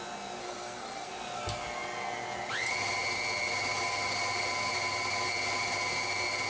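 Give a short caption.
KitchenAid Ultra Power stand mixer's motor whining as its wire whip beats banana bread batter.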